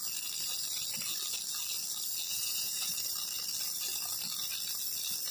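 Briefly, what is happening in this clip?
Electric arc welding.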